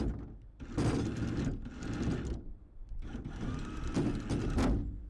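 Electric anchor windlass on a boat's bow, worked from its deck foot switches, running twice. About half a second in it runs for roughly a second and a half, lowering the anchor on its pivoting bracket. After a short pause it runs again to winch the anchor back up, ending with a sharp loud knock near the end as the anchor seats in the bracket.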